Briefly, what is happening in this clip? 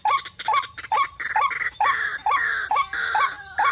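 White-breasted waterhen calling.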